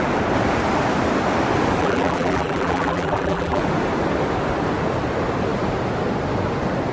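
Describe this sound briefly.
A fast mountain river rushing over rocks and through rapids.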